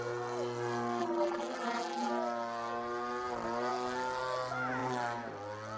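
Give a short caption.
MLD 35cc single-cylinder two-stroke petrol engine of an HK Slick 540 radio-controlled plane, turning a 20x8 propeller in flight. Its note rises and falls again and again as the plane manoeuvres.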